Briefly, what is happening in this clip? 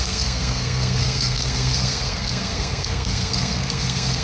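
Thin clear plastic wrap crinkling and crackling softly as small hands pick at and unfold it, over a steady low hum.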